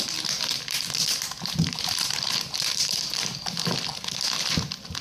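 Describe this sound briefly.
Plastic wrapper crinkling and rustling in irregular crackles as it is pressed and rolled around a rice roll (kimbap).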